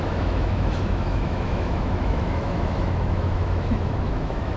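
Steady low rumble of road traffic under an elevated expressway.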